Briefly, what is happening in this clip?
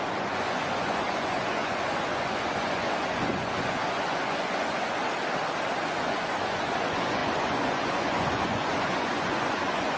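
Steady rushing noise of moving water.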